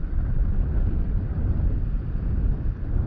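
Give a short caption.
Wind buffeting the camera's microphone, a gusty low rumble.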